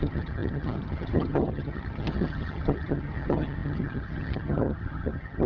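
Wind buffeting the microphone aboard a small boat, over a steady low hum, with irregular knocks and thumps every half second or so.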